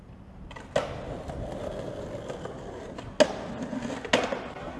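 Skateboard wheels rolling on concrete, with three sharp clacks of the board hitting the ground or ledge: one about a second in, the loudest about three and a half seconds in, and another about a second later.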